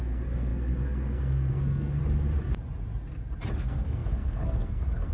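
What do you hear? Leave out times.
Kei mini truck's small engine running while driving, heard from inside the cab, with tyre noise on gravel.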